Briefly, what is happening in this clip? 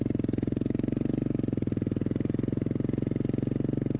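Engine of the vehicle towing the sled, running steadily close to the microphone.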